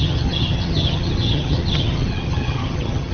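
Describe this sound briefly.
Birds calling faintly.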